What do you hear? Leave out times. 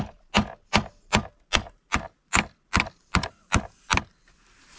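Hammer blows on a wooden crosspiece laid across the planks of a door being built.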